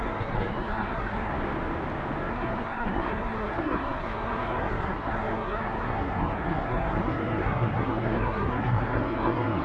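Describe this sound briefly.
Jet airliner at takeoff power rolling and climbing away.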